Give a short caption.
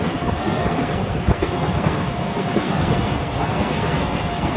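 Japanese level-crossing alarm ringing steadily while a long container freight train approaches and passes.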